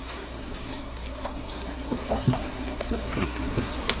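Wet squelching of a gloved hand working inside a raw turkey's body cavity and pulling out the giblet bag, a run of short irregular squishes over the second half. A steady low hum runs underneath.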